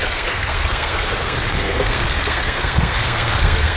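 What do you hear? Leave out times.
Shallow woodland brook flowing steadily over its leaf-strewn bed, a continuous trickling rush of water.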